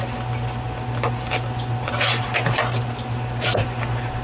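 Pages of a large hardcover book being turned by hand: a few short paper swishes and soft taps, over a faint steady hum.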